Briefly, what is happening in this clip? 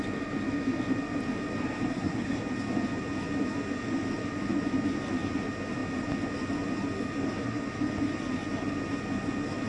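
Ultimaker dual-extrusion 3D printer running mid-print: a steady mechanical hum with a few thin, high, steady whining tones over it.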